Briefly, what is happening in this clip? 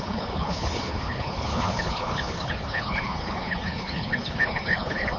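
Outdoor field ambience: a steady background of insects, with repeated bursts of short, high chirps from crickets or small birds and softer lower calls now and then. It starts after a brief silence.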